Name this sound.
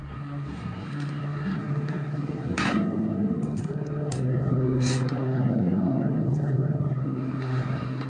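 coins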